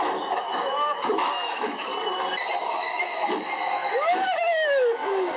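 Haunted-house attraction audio: a dense mix of voices and effects. About four seconds in, a long cry rises and then falls.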